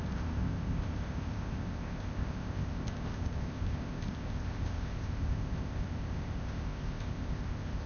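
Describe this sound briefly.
Airbus A350-900 cabin noise on the takeoff roll and initial climb: the Rolls-Royce Trent XWB engines are running at takeoff thrust over a deep runway rumble, with a faint steady whine.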